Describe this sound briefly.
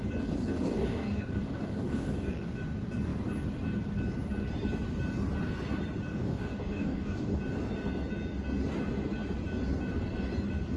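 Double-stack intermodal train's well cars rolling past, steel wheels clattering and rumbling on the rails, with a faint steady high-pitched ring over the rumble.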